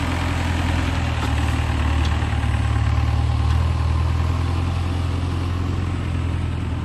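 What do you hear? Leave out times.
JCB 3DX backhoe loader's diesel engine running steadily as the machine drives and raises its loader bucket.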